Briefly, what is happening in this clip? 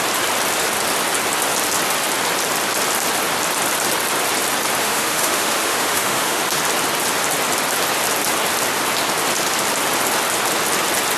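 Steady light rain: an even hiss with many small, sharp drop ticks scattered through it, unchanging throughout.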